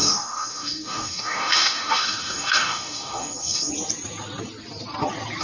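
Insects droning steadily at a high pitch, with two sharp clicks a second apart near the middle.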